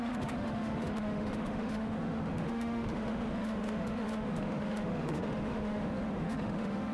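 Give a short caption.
Suzuki DL650 V-Strom's V-twin engine running at fairly steady revs while being ridden off-road.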